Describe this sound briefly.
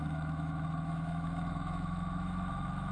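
Motorcycle engine running under way, heard from on board the bike, with a steady drone whose pitch rises and falls gently with the revs.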